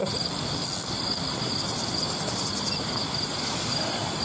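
Crickets and other insects chirping in a steady high chorus. A short falling squeak cuts in about a quarter second in.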